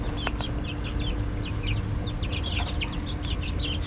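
Young chickens peeping: a steady stream of short, high chirps from several birds at once, with a faint steady hum underneath.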